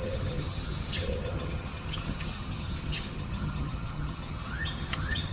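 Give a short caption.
Steady, high-pitched chorus of summer insects.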